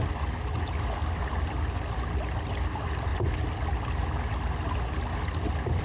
Electric boat ripples, Horsey Broad, Great Yarmouth, UK - Electric boat rippling through water channel in reeds
A beautiful March day on a slow moving small electric boat hired for 2 hours to enjoy the broads and channels in this peaceful landscape. Several Marsh Harriers were gliding overhead, sometimes displaying to each other. The electric motor sound is audible but compared to diesel thankfully quiet.